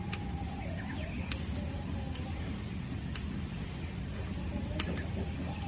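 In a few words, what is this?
scissors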